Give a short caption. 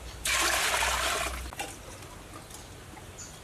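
Water poured from a plastic bowl into a large, empty metal cooking pot, in two pours.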